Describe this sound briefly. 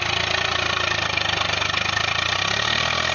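Swaraj 744 FE tractor's three-cylinder diesel engine running, pulling a loaded trailer through loose dirt, its engine speed rising and falling several times.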